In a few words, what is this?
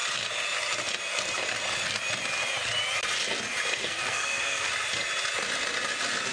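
hand mixer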